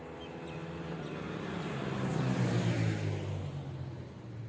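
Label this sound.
motorcycle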